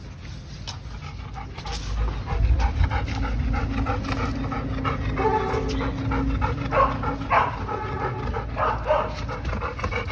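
A dog panting, starting about two seconds in.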